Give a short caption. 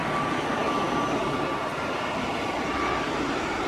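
Airbus A320-214's CFM56-5B turbofan engines on a landing approach: a steady rush of jet noise with a thin whine, growing louder as the airliner flares just above the runway.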